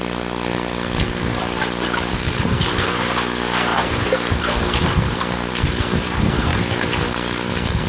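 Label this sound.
wind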